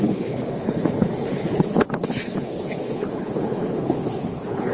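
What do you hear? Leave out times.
Wind buffeting the microphone over the rumble and crunch of a Bad Boy Buggy off-road golf cart driving along a gravel and dirt trail.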